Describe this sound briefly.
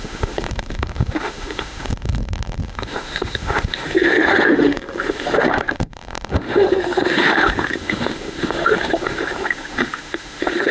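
Sea water heard through a submerged camera's microphone: muffled swishing and gurgling that comes and goes in irregular surges as the camera moves through shallow water.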